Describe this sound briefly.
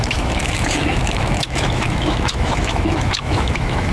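A person eating close to a clip-on microphone, chewing and crunching food, with many short clicks and crunches.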